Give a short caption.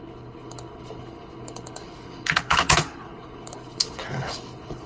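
Sparse, faint computer keyboard and mouse clicks.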